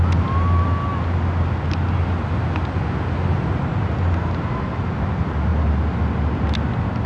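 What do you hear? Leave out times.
Steady rumble of road traffic from a nearby highway.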